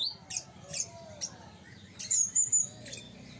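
Caged sunbird (kolibri ninja) singing: a quick series of thin, high-pitched chirps and short sweeping notes, with a brief held high note a little past halfway.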